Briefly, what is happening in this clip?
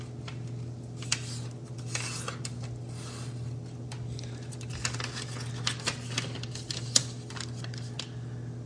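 A square of origami paper being folded and creased by hand into blintz folds: scattered rustles and short sharp crackles as the paper is turned and pressed flat, over a steady low hum.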